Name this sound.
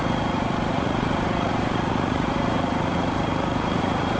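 generator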